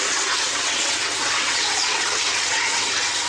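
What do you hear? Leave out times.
Steady rush of splashing, bubbling water moving in a fish tank, with a faint steady hum underneath.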